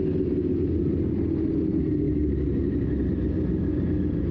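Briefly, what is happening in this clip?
Yamaha sport bike's inline-four engine heard onboard while riding, its pitch rising and falling with the throttle.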